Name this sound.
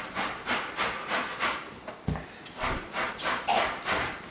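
puppy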